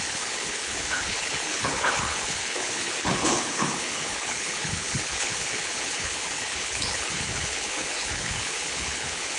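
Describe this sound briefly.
Meat and an egg sizzling in a frying pan over a portable gas stove: a steady frying hiss, broken by a few sharp clinks of metal utensils against the pan.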